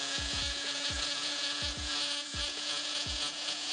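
Die grinder running at a steady high whine, its small burr cutting the aluminium of a Honda CB500 cylinder head to port it behind the valve guide, with a hiss of cutting and irregular low thuds.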